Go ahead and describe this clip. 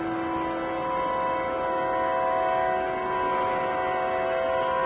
Accordeonist playing inside metro station Móricz Zsigmond, Budapest
Accordeonist Ádám Móser playing inside metro station Móricz Zsigmond, Budapest (HU) while rumbling trams are passing over. Recorded in ms-stereo with the Audiotechnica BP4029 and a Zoom F8 field mixer.
If you need more material from this recording session, send me a message.